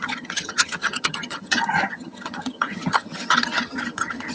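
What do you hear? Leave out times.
Close-up handling noise of a small plastic case, wire and tape being worked by hand: a run of scratches, rustles and small clicks.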